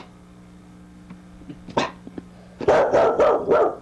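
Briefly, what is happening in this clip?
Wheaten terrier puppy barking.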